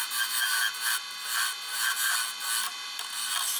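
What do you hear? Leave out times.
A flat chisel cutting a spinning wooden spindle on a wood lathe, throwing off fine shavings: a continuous rough scraping with many irregular sharp ticks as the edge bites the wood.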